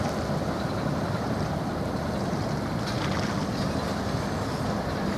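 Steady seaside ambience: a low rumble and hiss, with wind on the microphone.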